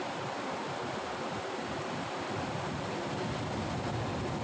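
Sea surf breaking and washing over rocks, a steady rushing noise that swells slightly in the second half.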